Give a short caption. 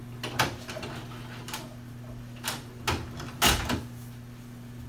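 Scattered plastic clicks and knocks of a VHS cassette being handled after ejection.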